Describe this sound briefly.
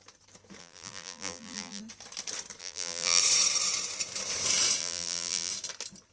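Plastic bag of dried broad beans crinkling as it is cut open and handled.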